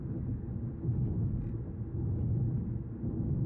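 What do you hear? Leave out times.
Steady low rumble of road and engine noise inside a car's cabin while it drives at highway speed.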